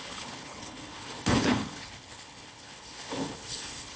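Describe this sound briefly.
Slotted spatula stirring a curry base in a nonstick pot, scraping and knocking against the pot, over a steady sizzle from the cooking sauce.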